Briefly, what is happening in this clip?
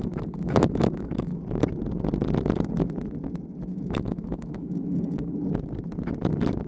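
Mountain bike rolling along a dirt singletrack, picked up by a camera mounted right by the front tyre: a steady rolling noise from the knobby tyre and bike, broken by frequent sharp rattles and knocks as it goes over bumps.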